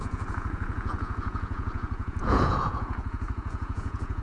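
Honda CRF250L's single-cylinder four-stroke engine running at low speed as the motorcycle rolls slowly along a gravel road, its firing pulses even and steady. A short louder burst of noise comes about halfway through.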